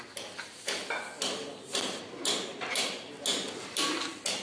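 Footsteps in rubber flip-flops on a concrete floor, an even rhythm of about two slaps a second.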